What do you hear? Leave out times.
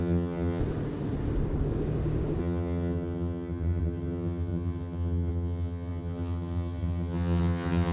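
Outboard engines of center-console boats running at speed through choppy water, a low engine drone under the rush of wake, waves and wind on the microphone.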